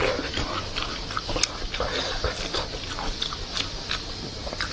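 Wet chewing and lip-smacking of a woman eating a large piece of sauce-covered braised meat, with many sharp smacks and clicks of the mouth.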